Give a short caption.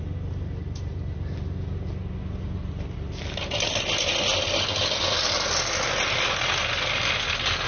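Electric arc welding on the steel smoker frame.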